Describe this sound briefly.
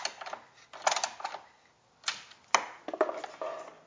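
A run of separate knocks and thunks from handling a plywood workshop cabinet and its fittings.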